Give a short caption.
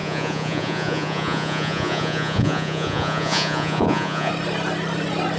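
Steady low background hum, broken by a few soft knocks as the phone is handled.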